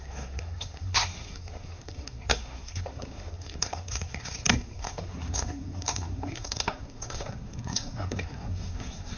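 People eating a meal: chewing and wet mouth sounds, with many short sharp clicks and taps of dishes, over a low steady hum.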